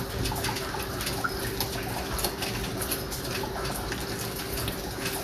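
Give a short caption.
Light rain falling, heard as many small scattered drop ticks over a steady hiss, with a faint steady hum underneath.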